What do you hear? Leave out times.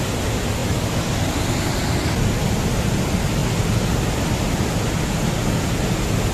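Steady rush of a tall waterfall and the rocky cascades of the river below it: an even, unbroken noise of falling and tumbling water.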